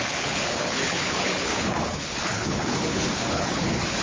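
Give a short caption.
Steam beam engine at work in its engine house: a steady hiss of steam over low mechanical running noise, with voices in the background.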